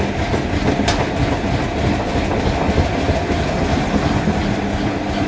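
Samsung Eco Bubble front-loading washing machine running a wash cycle: the drum turns the clothes with an uneven churning over a steady motor hum. Near the end the hum shifts to a higher pitch.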